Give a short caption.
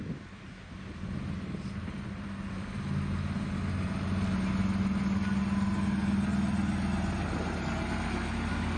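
Alstom Coradia LINT 41 (DB class 648) diesel multiple unit passing close by, its diesel engine running with a steady low hum.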